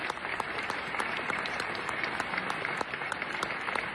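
Audience applauding, with the sharp claps of someone close by standing out at about three a second over the crowd's applause.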